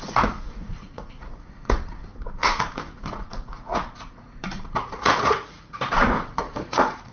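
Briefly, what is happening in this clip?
Trading-card box packaging being opened and handled: irregular crinkling and rustling of cardboard and wrapper, with scattered sharp clicks and taps.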